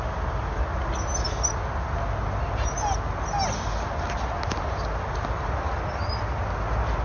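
Wind rumbling on the microphone, with two brief falling yelps from a dog about two and a half and three and a half seconds in. A few faint high chirps can also be heard.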